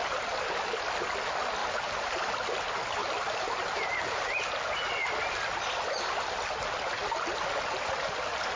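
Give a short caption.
Steady rush of running water, like a small stream, with faint short high chirps scattered through it.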